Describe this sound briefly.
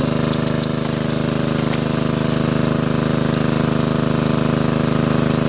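Small gasoline engine-driven water pump running steadily at a constant speed.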